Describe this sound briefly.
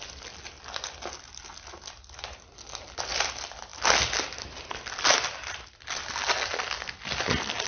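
Clear plastic packaging crinkling and crackling as it is worked off a rolled diamond-painting canvas, with irregular sharp crackles over a steady rustle.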